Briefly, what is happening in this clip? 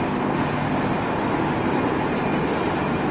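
City transit bus pulling away and passing close, its engine and drive rising in pitch as it accelerates. Afterwards another bus idles with a steady low hum.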